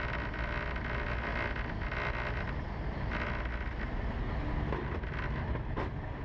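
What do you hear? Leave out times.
Steady rush of wind and airframe noise in the cockpit of a RANS S-10 Sakota light aircraft coming in to land without its propeller, with the propellerless engine humming underneath.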